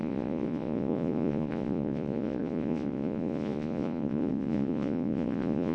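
Snaefell Mountain Railway electric tramcar running along the track, heard from inside the driver's cab: a steady rumble of wheels on rail with a low hum that comes and goes and a few light clicks.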